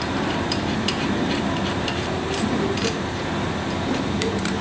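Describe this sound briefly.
Scattered light metallic clicks and taps from a hex key and steel bolts and nuts against a stainless-steel machine top as flange bolts are undone, over a steady low hum.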